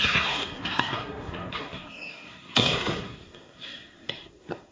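A door creaking open on a squeaky hinge, with a wavering falling squeal, then shutting with a thud about three seconds in.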